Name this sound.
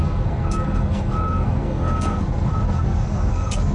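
backup alarm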